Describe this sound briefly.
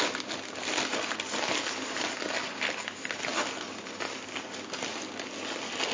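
Thin white packing paper crinkling and rustling without a break as hands unwrap it.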